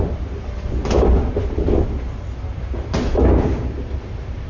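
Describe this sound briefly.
Boxing gloves landing on gloves and headgear in light sparring: scattered thuds, often two or three in quick succession.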